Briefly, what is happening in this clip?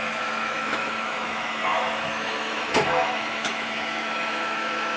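Steady mechanical hum of Lionel O-gauge model trains running on the layout.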